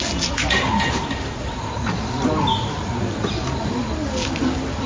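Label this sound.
bird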